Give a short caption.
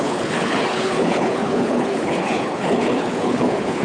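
Seibu 30000 series electric train pulling out of a station, its cars rolling past close by with a steady rumble and a repeating clatter of wheels over the rail joints.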